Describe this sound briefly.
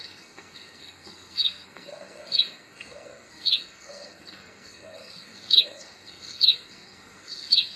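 Small songbirds chirping.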